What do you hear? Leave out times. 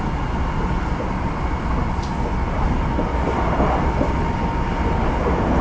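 Hankyu 9000 series electric train (Toshiba IGBT VVVF inverter) running at speed between stations, heard from inside the car: a steady rumble with a constant high whine.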